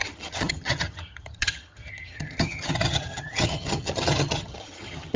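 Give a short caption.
Plastic postal mailer and its packing tape being torn and crinkled by hand, with a utility knife slitting the bag open: irregular crinkling, tearing and scraping, with short louder rustles.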